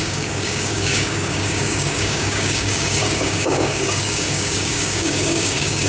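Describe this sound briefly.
Washing up at a kitchen sink.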